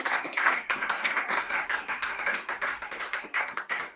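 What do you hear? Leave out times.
Audience applauding.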